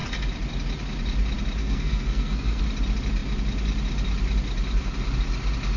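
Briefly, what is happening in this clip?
Diesel engines of an excavator and a Shacman dump truck running at a loading site.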